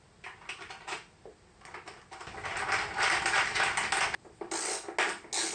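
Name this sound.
ratchet wrench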